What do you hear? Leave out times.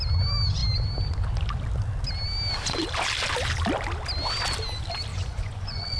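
A single bird calling over and over.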